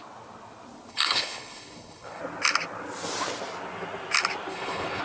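A camera shutter firing four times, about one and a half seconds apart, each a quick double click.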